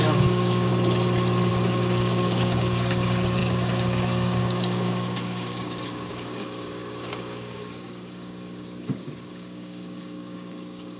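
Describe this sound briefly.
Water pouring from a saltwater aquarium's overflow drain hose into the filter cup of its sump, a steady splashing over the hum of the pump.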